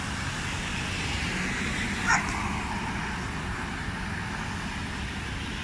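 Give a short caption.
Steady city road traffic, with cars and motor scooters passing one after another.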